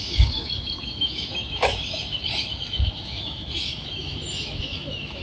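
Steady high-pitched buzz of insects in the trees, with a brief sharp chirp about one and a half seconds in and a couple of soft low thumps.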